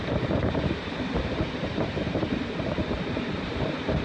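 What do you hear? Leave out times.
Passenger carriage running along the line, heard from an open window: steady wind buffeting the microphone over the rumble and clatter of wheels on rail.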